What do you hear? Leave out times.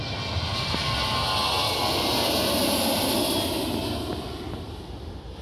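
Boeing 737-800's twin CFM56-7B turbofans at takeoff thrust.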